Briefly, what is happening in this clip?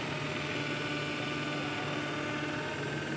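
INGCO cordless drill running steadily as its bit bores a hole into a wall.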